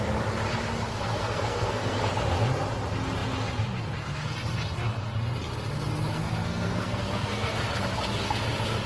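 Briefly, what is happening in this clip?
Car engine revving hard, its pitch rising and falling several times.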